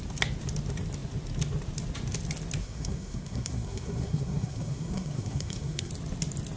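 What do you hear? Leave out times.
Steady low roar of a fire with scattered sharp crackles and pops.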